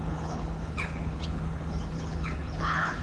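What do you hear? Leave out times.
Birds calling in the open air.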